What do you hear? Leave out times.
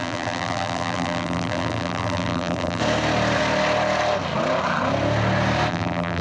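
Mega mud truck's engine running hard at high revs as its tires spin through deep mud.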